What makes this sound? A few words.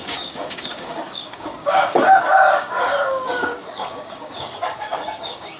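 ratchet wrench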